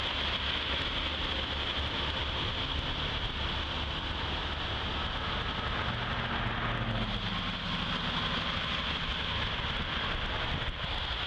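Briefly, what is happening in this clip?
Intermodal freight train rolling past below: a steady low rumble of wheels on rail with a constant high hiss over it.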